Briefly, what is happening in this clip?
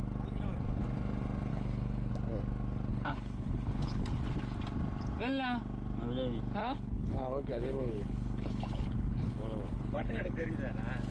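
A small engine on the fishing boat running at a steady idle, a constant low hum throughout. Men's voices call out briefly now and then over it.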